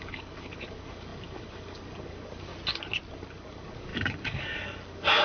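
A few small clicks over low steady room noise, then short rustles from about three and a half seconds in, the loudest a brief rustle about five seconds in as a hand reaches across the paper food packaging.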